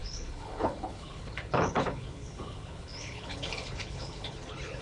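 Small birds chirping now and then, with a couple of knocks of a metal spatula on the wok, the loudest about two seconds in.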